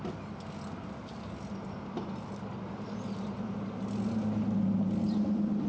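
A vehicle engine hums steadily and grows louder about four seconds in.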